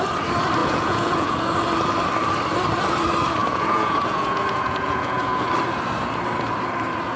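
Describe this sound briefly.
Sur-Ron electric dirt bike's motor whining steadily under way.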